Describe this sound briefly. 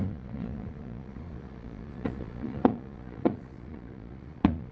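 Aerial fireworks shells bursting.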